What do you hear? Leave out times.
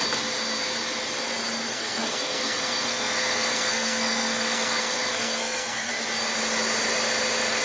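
Dirt Devil Razor Pet upright vacuum running steadily as it is pushed over a hard plank floor: a constant motor hum and whine under a rushing airflow hiss.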